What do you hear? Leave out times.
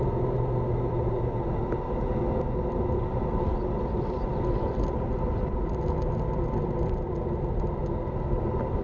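Steady rumble of wind buffeting an action camera's microphone on a road bike riding at speed, mixed with tyre noise on asphalt and a faint steady hum.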